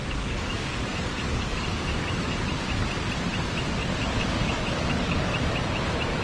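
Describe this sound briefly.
Steady rushing of river water.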